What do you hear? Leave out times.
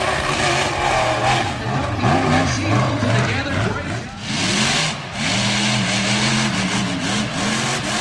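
Mega mud truck engines at high revs running a dirt race course.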